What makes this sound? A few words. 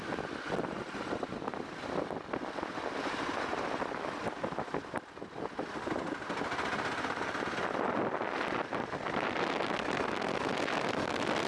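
wind noise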